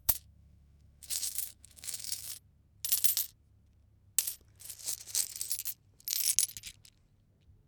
Sound effects > Objects / House appliances
Coin noises recorded using the Zoom H2 Handy recorder under a blanket to avoid reverb as much as possible. Sorry for the breathing noises, it's hot under a blanket.